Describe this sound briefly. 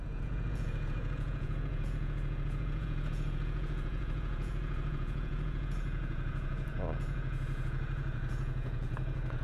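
Ducati XDiavel S's Testastretta V-twin running steadily at low city speed.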